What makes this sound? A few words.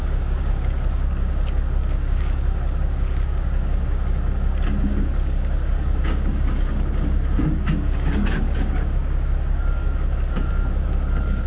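engine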